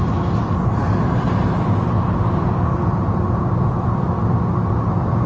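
Automatic car wash tunnel machinery running, heard through the glass: a steady low hum of motors, spray and spinning cloth brushes with a faint steady whine above it.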